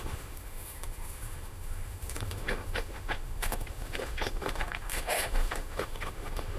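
Close-miked eating sounds: chewing a mouthful of braised pork, then from about two seconds in a run of wet, sticky clicks and smacks as fingers pull the meat apart on the plate.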